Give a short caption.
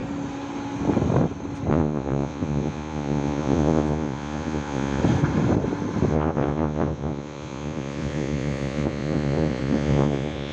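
Hyundai 140 crawler excavator's diesel engine running with a steady hum under load, with repeated knocks and clatter as its bucket digs and dumps sand and stones into a tipper truck's body.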